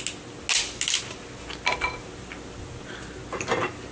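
Cooked king crab leg shell cracking and snapping as it is cut and pulled open. There are several sharp cracks, most in the first second or so, with a few more about two seconds in and near the end.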